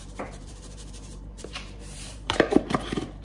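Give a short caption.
Cornmeal poured from a cardboard canister into a plastic tray, a soft hiss.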